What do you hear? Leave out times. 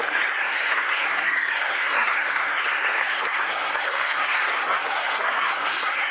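Audience applauding, a dense, steady clapping from many hands that keeps an even level throughout.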